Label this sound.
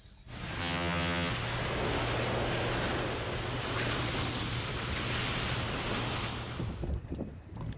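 boat motor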